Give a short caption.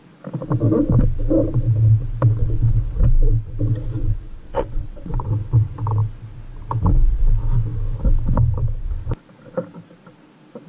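Fingers rubbing and pressing sticker decals onto a plastic toy Tonka Jeep Wagoneer body: a low rumbling handling noise with many small clicks and taps.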